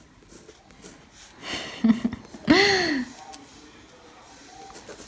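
A breath, then a short wordless vocal sound from a person, like a hummed 'mm', that rises and falls in pitch over about half a second, near the middle. Around it come faint ticks of a ballpoint pen on sketchbook paper.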